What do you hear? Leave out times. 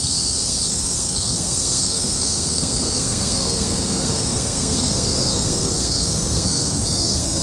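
Outdoor insect chorus: a steady high-pitched trill with groups of repeated chirps, over a low steady rumble.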